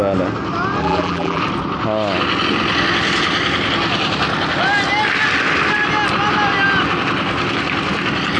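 Voices calling out over a steady engine drone that runs underneath throughout.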